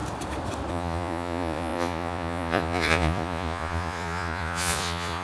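A few faint clicks and knocks from the hood of a Subaru Crosstrek being released and lifted open, over steady outdoor background noise.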